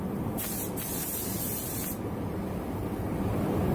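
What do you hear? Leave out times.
Steady hiss of a copy DeVilbiss GTI Pro spray gun spraying clear coat at about 2.7–2.8 bar of air pressure.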